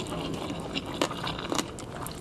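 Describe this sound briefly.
Close-miked eating of a green papaya salad with raw salmon, rice noodles and raw vegetables: crisp crunching bites and wet chewing.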